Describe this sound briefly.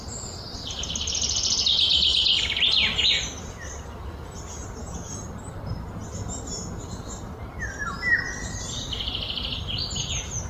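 Birds chirping now and then with short falling calls.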